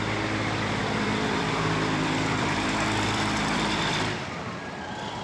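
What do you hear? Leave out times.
RHN diesel railcar running past at close range: a steady diesel engine drone with the rumble of its wheels on the rails.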